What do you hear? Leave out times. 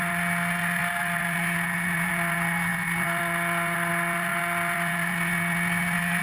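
Electric motor and propeller of a Multiplex FunCub model plane whining at a steady high pitch, heard from a camera on the plane with air rushing past.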